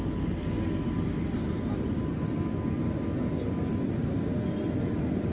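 Steady low rumble of background noise with a faint murmur of indistinct voices.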